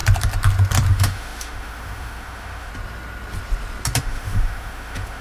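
Typing on a computer keyboard: a quick run of keystrokes over the first second or so, then a few more clicks about four seconds in.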